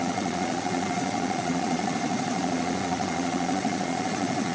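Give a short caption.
Hotpoint NSWM 843C washing machine's inverter motor and drum running through its wash cycle with a full load, a steady machine hum with several constant tones that does not pause or change.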